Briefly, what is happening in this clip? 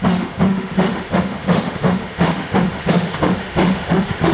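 Steam locomotive accelerating away with a train of coaches.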